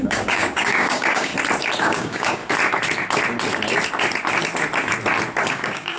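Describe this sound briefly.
A small group applauding in a room: many separate hand claps, dense and uneven, with no break.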